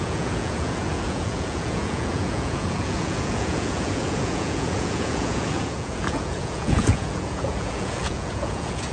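Rushing river rapids: a steady hiss of fast white water. The rush eases a little about six seconds in, followed by a few light clicks and one short thump.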